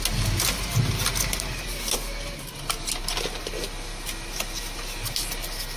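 Hands handling the wiring harness and plastic parts of a truck's fuse and relay box: scattered light clicks and rustles, with a sharp click about two seconds in and another about five seconds in, over a steady low hum.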